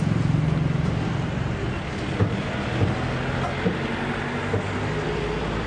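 Hot oil sizzling steadily in an iron kadai as moong dal kachoris are slid in one by one to deep-fry, over a steady low hum.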